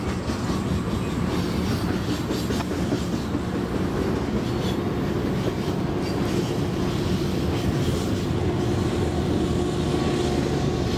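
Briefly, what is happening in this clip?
Canadian Pacific grain train of covered hopper cars rolling past: a steady heavy rumble and clatter of steel wheels on rail.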